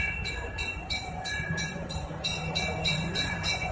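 A vintage fire engine's bell ringing, struck about three times a second with each strike ringing on, over the low running of the fire engine's engine as it drives slowly past.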